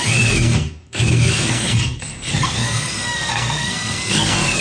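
Cordless drill boring a half-inch hole into drywall for a toggle anchor, its motor whine rising and falling in pitch. It stops briefly about a second in, then runs again.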